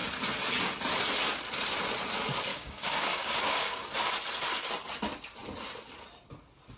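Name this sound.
wrapping paper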